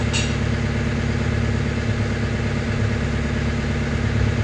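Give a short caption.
An engine idling steadily.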